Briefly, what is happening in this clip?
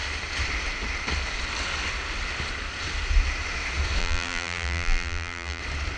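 Whitewater rapids rushing and splashing around a kayak's hull as it runs down the river, swelling and easing as it goes.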